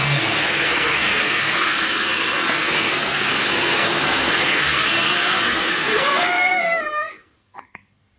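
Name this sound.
hair dryer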